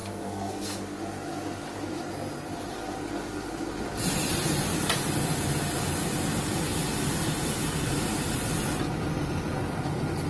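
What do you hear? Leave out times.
Household laundry machines running together, an Electrolux tumble dryer with its drum turning and washing machines.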